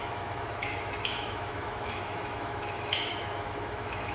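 Steady low electrical hum with about six short, crisp clicks or snips at irregular intervals.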